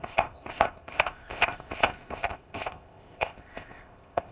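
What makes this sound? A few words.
ratchet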